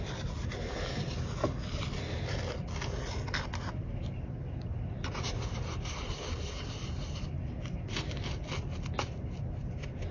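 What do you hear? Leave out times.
Pencil scraping through fine sand on a paper plate: a soft, continuous scratching and rubbing dotted with many small ticks.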